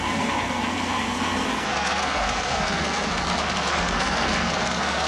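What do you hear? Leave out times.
Sound-equipped HO-scale Alco HH600/660 model diesel switcher running with a freight train: its onboard Quantum sound system plays a diesel engine rumble through the model's speaker, over the clicking of wheels on the track.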